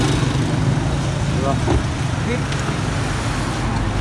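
Steady low hum of an idling car engine over street traffic noise, with a few faint clicks and knocks.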